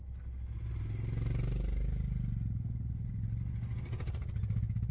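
Motor vehicle engines running, with a motorcycle among them: the engine sound rises in pitch over the first two seconds, then settles into a steady, fast-pulsing drone.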